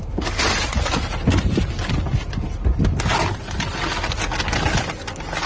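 Irregular knocks and rustling from things being handled in a car's trunk, over a steady low outdoor rumble. The loudest knock comes about a second in.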